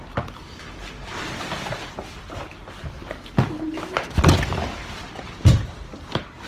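Fast-food packaging being handled on a table: paper rustling and a few sharp knocks, the loudest two about four and a half and five and a half seconds in.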